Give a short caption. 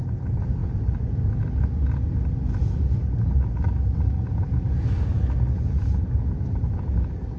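Mitsubishi eK Custom kei car driving along a narrow road, heard from inside the cabin.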